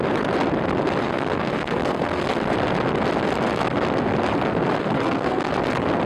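Storm surf churning and breaking against rocks, a loud, steady rush of noise, with strong wind buffeting the microphone.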